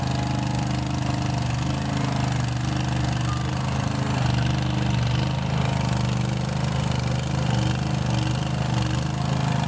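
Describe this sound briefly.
Monster lawn mower's engine running steadily through its big open exhaust pipe as it drives through pond water on paddle tires, with water splashing.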